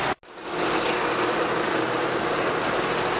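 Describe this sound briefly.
Engine of a truck-mounted knuckle-boom log loader running steadily, driving the hydraulic boom as it grabs and lifts heavy log sections onto the truck.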